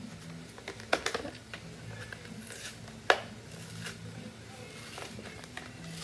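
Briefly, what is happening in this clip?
Toy blister pack being torn open by hand: clear plastic crinkling and cracking against its cardboard backing card.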